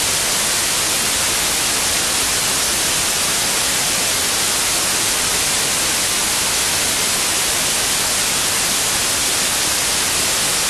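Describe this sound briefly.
Steady static hiss, even throughout with no other sound: noise on the audio track of a VHS tape transfer.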